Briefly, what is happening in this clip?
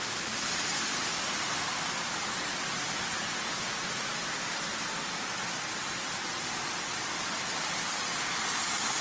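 Several Lionel O-gauge model trains running together on three-rail tinplate track: a steady whirring rattle of electric motors and metal wheels on the rails, swelling now and then as a train passes close.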